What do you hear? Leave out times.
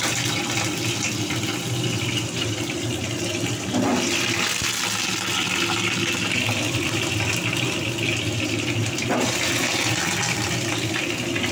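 Raw potato chunks going into hot oil in a kadai.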